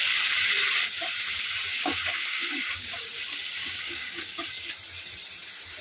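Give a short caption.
Ground spice paste frying in hot oil with a splash of water, the stage of kosha (frying the masala until it is no longer raw).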